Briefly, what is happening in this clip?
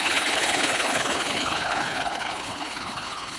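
Live-steam garden-railway model of a Class A Climax geared locomotive running with a train: a steady, rhythmic beat of steam exhaust with hiss.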